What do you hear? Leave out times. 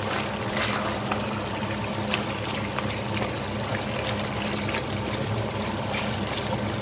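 Thick deer meat curry sizzling and bubbling in a pot on the stove, its water cooked down, with a spatula stirring through it.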